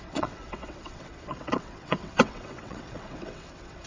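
Phillips screwdriver undoing the radio's hidden silver mounting screws: a handful of short, sharp clicks and taps of metal on screw and plastic trim, the loudest a little past halfway.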